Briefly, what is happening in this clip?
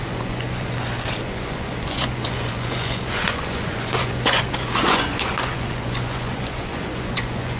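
Scissors snipping through canvas fabric to trim the corners of a fabric-covered board: irregular short snips and clicks, with a few brief rustles as the fabric and board are handled.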